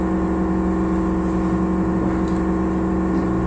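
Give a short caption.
Steady machine or electrical hum, one unchanging low drone with a higher tone above it.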